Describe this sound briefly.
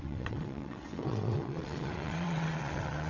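Rear-loader garbage truck working a stop, its diesel engine running, with several sharp bangs as carts and bags hit the hopper.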